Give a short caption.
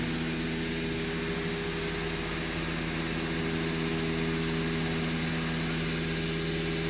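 A running CNC router: a steady mechanical drone with several held tones over an even hiss, unchanging throughout.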